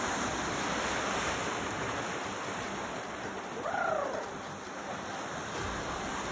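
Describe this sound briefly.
Floodwater sloshing and rushing around a car's wheels and the legs of men wading as they push it through the flooded street, swelling and easing in waves.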